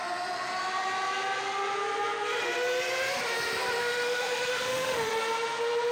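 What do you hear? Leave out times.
Ferrari race car engines at high revs, the pitch climbing and dropping back again and again as they accelerate through quick upshifts down the straight.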